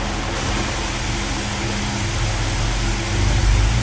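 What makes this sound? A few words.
background rumble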